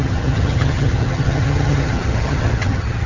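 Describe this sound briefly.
Vehicle driving slowly along a rough, waterlogged dirt track, heard from inside the cab: a deep, steady drone from the engine and from the tyres working over ruts and puddles.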